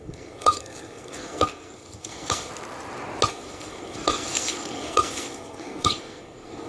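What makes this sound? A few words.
axe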